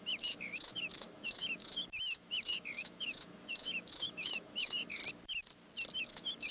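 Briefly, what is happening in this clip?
Insects chirping, cricket-like.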